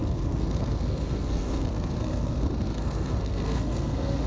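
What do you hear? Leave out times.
Steady, loud rumble of wind and road noise from a moving vehicle, picked up on the camera's microphone, with a faint steady whine above it.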